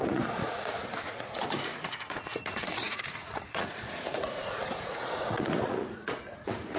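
Skateboards rolling on concrete, with several sharp clacks of boards hitting the ground, the loudest about five and a half seconds in.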